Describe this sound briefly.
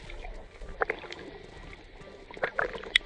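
Water sloshing and splashing in irregular bursts, with many short clicks.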